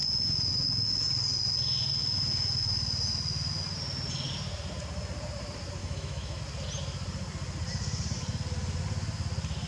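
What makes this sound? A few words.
insects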